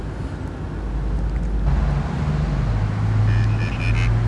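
A steady low hum under a hiss; its pitch steps up about two seconds in and again a little before three seconds.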